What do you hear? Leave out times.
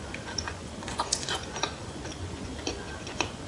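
A woman chewing a mouthful of cheese, pork-loin and pineapple pizza close to the microphone: irregular, quiet wet mouth clicks, with a few sharper ones scattered through.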